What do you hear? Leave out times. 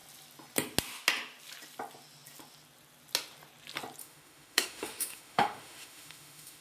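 A ladle scraping and knocking against the side of a metal cooking pot while fluffing and lifting cooked biryani rice, with about ten short scrapes and taps at irregular intervals over a soft rustle of rice.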